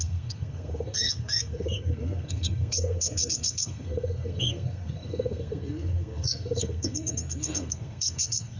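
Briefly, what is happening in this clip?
Male kolibri ninja sunbird singing: bursts of very high, rapid chirps and trills, one after another, with short pauses between phrases.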